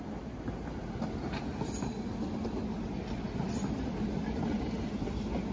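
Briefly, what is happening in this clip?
St. Louis Car Company R44 subway train running along the station platform close by.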